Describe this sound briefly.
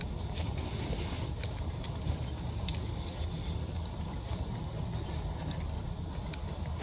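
Outdoor handheld-camera sound: a steady low rumble of wind on the microphone, with scattered sharp clicks and a few louder knocks.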